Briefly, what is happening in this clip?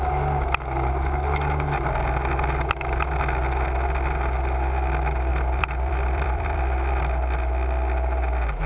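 Sea-Doo personal watercraft running at speed across a lake: a loud, steady engine drone mixed with the rush of water spray along the hull.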